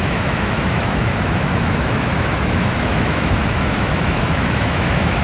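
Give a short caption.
Glacier-fed waterfall cascading down a rock face: a steady, unbroken rush of water.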